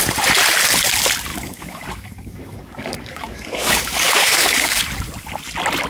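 Shallow muddy rice-field floodwater splashing and sloshing as a person's legs kick through it: the té nước way of flushing out climbing perch. It comes in two surges, the second about three and a half seconds in, with another starting at the very end.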